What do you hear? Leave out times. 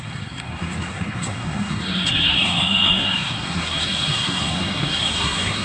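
Steady low outdoor rumble.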